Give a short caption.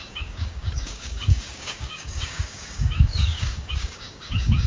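Wild birds calling in forest: short chirps and falling whistles.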